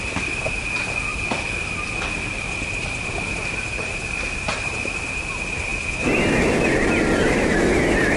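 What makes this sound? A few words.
birds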